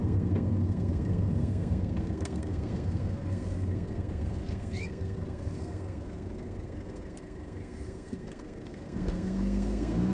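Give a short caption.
Engine and road rumble heard inside a moving vehicle's cabin.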